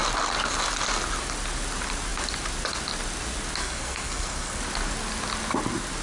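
Thin plastic wrapping rustling and crinkling as it is pulled off a small plastic dashcam, then scattered light clicks and taps as hands turn the camera body over, with one sharper knock about five and a half seconds in.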